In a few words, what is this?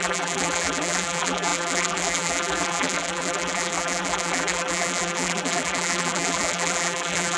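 rain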